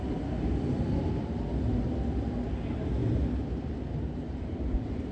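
Milan Metro Line 1 train pulling out of an underground station, a low rumble of motors and wheels on rails that fades slowly as it moves away.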